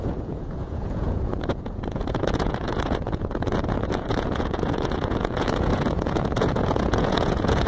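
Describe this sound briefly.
A motor vehicle's engine running steadily under load, with wind buffeting the microphone, heard from inside the moving vehicle.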